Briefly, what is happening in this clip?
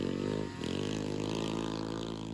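Several two-stroke racing ATV engines revving through their gears at once, their pitch repeatedly rising and falling as the quads race around a dirt track.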